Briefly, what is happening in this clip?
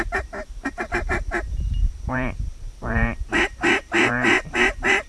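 A flock of geese honking in flight.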